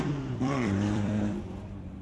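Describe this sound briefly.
An off-road race vehicle's engine running hard as it goes by at speed.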